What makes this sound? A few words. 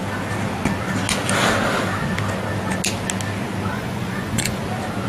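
hand tools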